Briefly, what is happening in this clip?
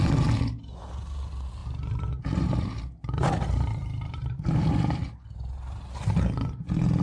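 Tiger roaring.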